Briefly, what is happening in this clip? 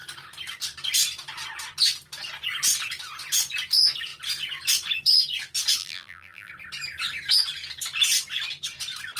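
A flock of budgerigars chattering, with many overlapping short, sharp chirps and squawks that run on without a break.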